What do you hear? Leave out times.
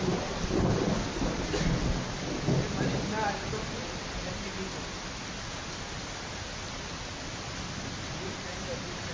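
Heavy rain falling steadily.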